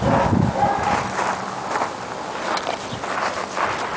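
Footsteps of a dog and a person walking on loose gravel, an uneven run of short crunches.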